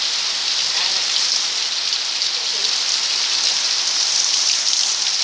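Heavy rain falling steadily on bare packed earth, a continuous even hiss of drops.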